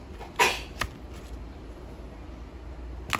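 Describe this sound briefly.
Paper rustling and crinkling as a printed warranty card and an instruction booklet are handled and laid down, a few short sharp crackles over a steady low hum.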